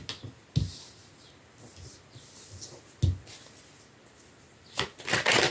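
Oracle cards being handled and sorted on a table: a few soft taps and slides, then a louder flurry of card rustling near the end.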